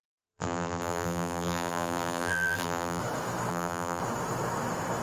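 Dead silence for a moment, then a steady background hiss and rumble cuts in abruptly and holds evenly, with a brief faint tone and a light click about two and a half seconds in.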